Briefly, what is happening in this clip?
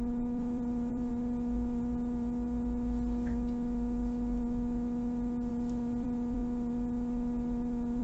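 Steady electric hum of O27 toy electric trains running on a tinplate layout, with a few faint clicks.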